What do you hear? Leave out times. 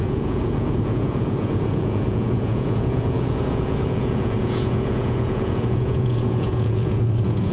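Mercedes Actros truck's diesel engine running steadily while driving, a low drone with road noise.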